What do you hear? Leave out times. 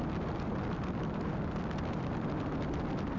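Steady wind rush on the microphone of a BMW K1200R Sport motorcycle cruising at road speed, with the bike's inline-four engine running evenly underneath.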